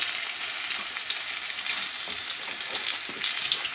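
Batter-coated sausage patties sizzling steadily in hot oil in a non-stick frying pan, with scattered light clicks of a metal fork against the pan as the patties are turned over; the sharpest click comes right at the start.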